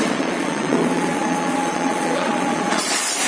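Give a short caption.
Vertical cold box core shooter running through a cycle: a steady machine hum, a few knocks as the core box tooling clamps and moves, and several hissing blasts of compressed air.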